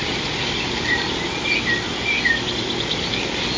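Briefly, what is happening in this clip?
Birds chirping and calling.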